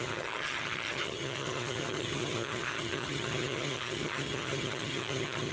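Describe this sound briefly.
Hose-fed pet grooming force dryer blowing air over a wet dog's coat: a steady rushing hiss over a constant motor hum, swelling briefly now and then as the nozzle swings.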